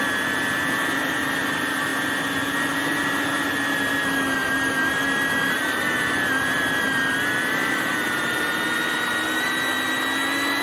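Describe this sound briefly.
Drone's motors and propellers running with a high whine.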